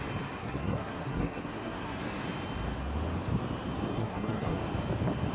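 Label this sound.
jet engine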